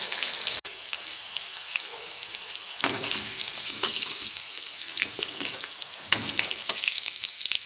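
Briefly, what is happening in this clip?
Besan-battered chicken pakoras deep-frying in hot oil in an iron kadhai: a dense, steady sizzle while a ladle stirs them.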